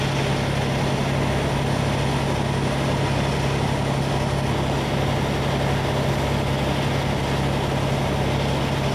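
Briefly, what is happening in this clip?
Fire-pump engines running steadily while water streams are sprayed, a constant droning hum with a hiss of spray over it.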